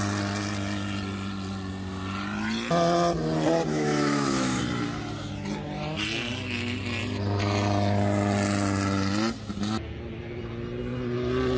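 Volkswagen-engined dirt race cars accelerating hard past at full throttle, loud. The engine note climbs and drops sharply at each upshift, about three times.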